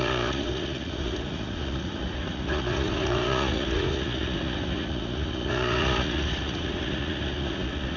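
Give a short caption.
Engine of a vehicle driven on a gravel forest track, running continuously with its pitch rising and falling in repeated short surges as the throttle is worked.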